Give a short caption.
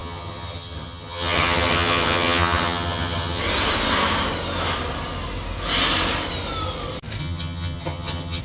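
Makita corded electric blower running, blowing through a PVC pipe nozzle to clear dust out of wall boxes. Its motor whine rises and falls in pitch several times as it surges louder and eases off.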